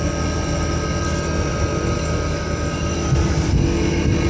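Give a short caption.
Refrigerator compressor running with a steady hum, drawing in air through its cut pipe.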